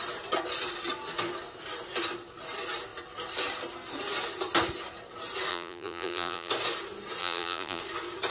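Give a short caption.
Metal ladle stirring sugar into hot coconut water in an aluminium stockpot, repeatedly clinking and scraping against the pot's sides and bottom in an irregular rhythm as the sugar dissolves.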